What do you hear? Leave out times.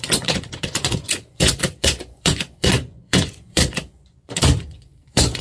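A plastic TV remote control cracking and crunching under the studs of adidas Predator soft-ground soccer cleats on a wooden floor.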